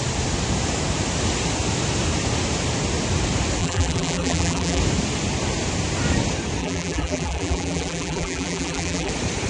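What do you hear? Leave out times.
Huka Falls on the Waikato River: a huge volume of white water rushing through a narrow rock gorge and pouring over the falls, a steady, unbroken wash of water noise.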